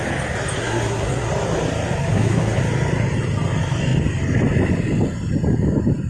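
Road traffic passing close: a large vehicle's engine running with a steady low hum, and a motorcycle engine going by about halfway through.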